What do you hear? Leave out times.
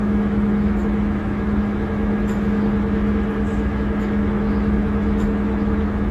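Steady hum of an air-conditioning and ventilation system through overhead ducts: a constant low drone with a steady tone over it, and a few faint clicks.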